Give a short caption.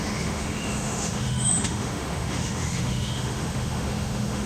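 Small songbirds chirping.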